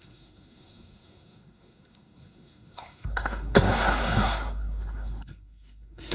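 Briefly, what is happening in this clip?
Home kitchen handling sounds.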